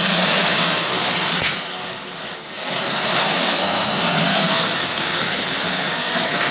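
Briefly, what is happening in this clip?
Homemade drum coffee roaster running.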